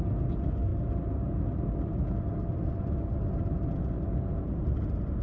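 Steady low rumble of tyre and engine noise heard from inside a moving car, with a faint steady whine that stops about four and a half seconds in.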